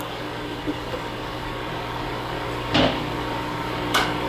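A sharp knock about three seconds in and a lighter click about a second later, as the foam taxidermy form is bumped into level. A steady low hum runs underneath.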